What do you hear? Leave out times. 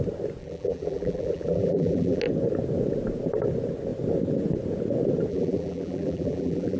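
Muffled underwater water noise heard through a submerged camera, a low rumbling gurgle with scattered small clicks and knocks.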